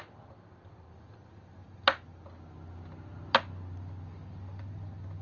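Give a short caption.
Sharp, separate clicks, about nine at irregular intervals, as a soldering iron is worked on the legs of a chip to desolder it from a circuit board. A low steady hum runs underneath.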